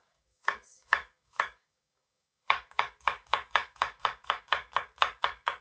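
Knife chopping garlic on a plastic cutting board: a few separate strokes, a short pause, then fast steady chopping at about four strokes a second.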